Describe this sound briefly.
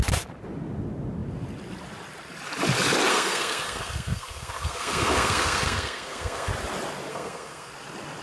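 Small waves washing up a sandy beach.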